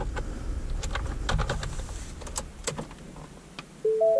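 A string of sharp clicks and knocks over a low rumble, then a rising three-note chime about four seconds in, its notes held.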